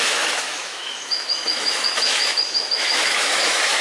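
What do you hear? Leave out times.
Footsteps and rustling through dry leaf litter on a forest floor, uneven and louder in stretches.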